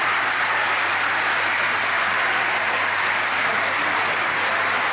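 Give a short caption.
Audience applauding steadily in a large hall.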